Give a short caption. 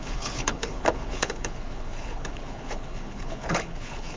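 Hand tool clicking, tapping and scraping on metal as bolts are screwed in to fit a handle inside a truck cab. The clicks are irregular.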